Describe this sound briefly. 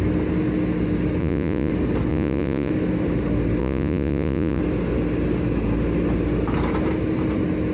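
JCB 3DX backhoe loader's diesel engine running at a steady speed with a constant hum as the backhoe arm digs, with a few short sharp knocks scattered through it.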